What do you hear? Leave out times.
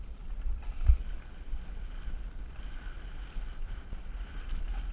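A mountain bike running fast down a dirt singletrack: wind buffeting the camera microphone with a heavy rumble, tyre and frame noise, a steady high buzz through much of the ride, and scattered knocks from bumps.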